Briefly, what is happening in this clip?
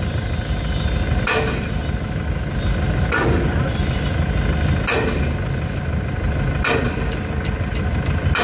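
Diesel engine of an Escorts Hydra 14 pick-and-carry crane running steadily.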